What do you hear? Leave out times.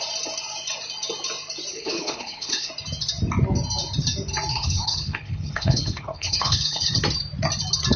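Pharmaceutical tablets clicking and clinking on stainless steel as they run along a tablet inspection belt and drop down the chute through a metal detector.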